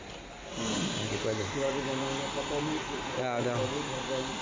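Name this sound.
machine noise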